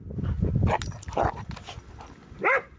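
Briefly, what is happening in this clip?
Pudelpointer dogs barking during a scuffle over a bone.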